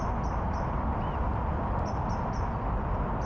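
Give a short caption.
Wind buffeting the microphone, a steady rumble that is the loudest thing throughout.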